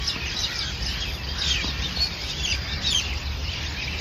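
Many small birds chirping in quick, overlapping calls, over a steady low background hum.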